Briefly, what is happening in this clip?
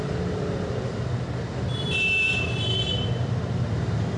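A steady low background rumble.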